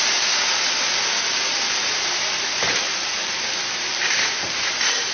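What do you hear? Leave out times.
Green beans sizzling in a stainless-steel frying pan of hot oil seasoned with mustard seeds and urad dal, just after the beans went in. A steady hiss that eases slightly over time.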